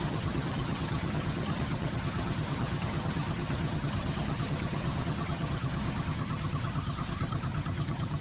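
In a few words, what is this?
engine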